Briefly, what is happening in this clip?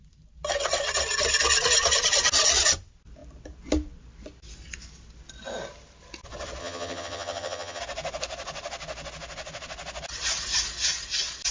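Wire balloon whisk beating cake batter in a stainless steel bowl: rapid, rhythmic scraping and swishing in two loud bouts, the later one working cake flour and cocoa powder into the egg-yolk batter.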